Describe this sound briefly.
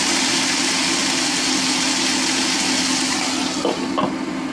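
Sliced shiitake mushrooms sizzling steadily in an oiled frying pan as they are stirred.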